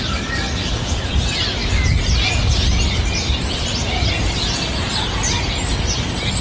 Soundscapes > Nature
While going home from class, I found myself walking under two trees filled to the brim with small birds. Their singing was extremely loud and beautiful, so I decided to record!